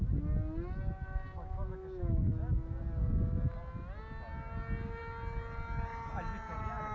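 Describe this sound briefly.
Electric motor and propeller of an E-flite Scimitar RC plane whining in flight, the pitch sliding up and down as it moves about the sky.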